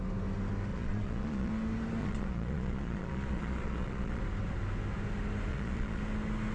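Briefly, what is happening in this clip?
Mazda MX-5's 1.8-litre four-cylinder (NB VVT) engine pulling hard at high revs on track, heard from the driver's helmet camera over wind and tyre noise.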